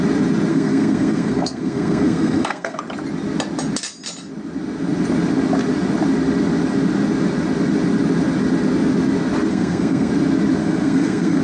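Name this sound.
hammer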